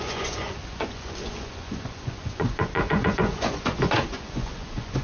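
A paintbrush dabbing against a painting on an easel: a few light knocks, then a quick run of rapid taps about two and a half seconds in and two more just after.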